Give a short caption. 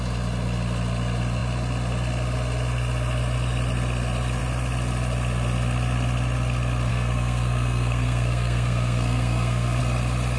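Kubota MU4501 tractor's four-cylinder diesel engine running steadily under load while it pulls a rotavator puddling a flooded paddy, growing louder as the tractor comes closer.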